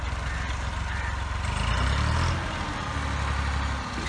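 Massey Ferguson 260 tractor's diesel engine working under load as it pulls a heavily loaded sugarcane trolley, with a steady low hum that grows louder about one and a half seconds in.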